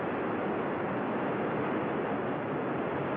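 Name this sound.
rocket engine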